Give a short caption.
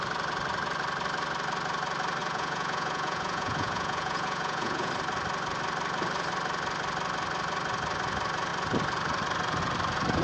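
2011 Holden Colorado's 3.0-litre four-cylinder turbo-diesel idling steadily, with a steady high whine over the engine note.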